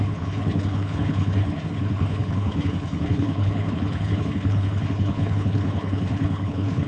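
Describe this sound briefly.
Sewing machine doing free-motion embroidery, stitching a satin-filled leaf through fabric held in a hoop.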